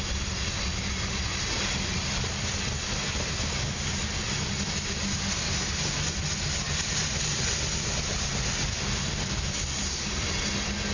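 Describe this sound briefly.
Covered hopper cars of a freight corn train rolling past: a steady low rumble of steel wheels on the rails.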